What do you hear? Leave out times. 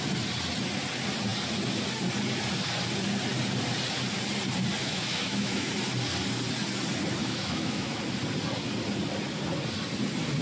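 Workshop machinery running: a steady loud rushing noise with a low rumble underneath.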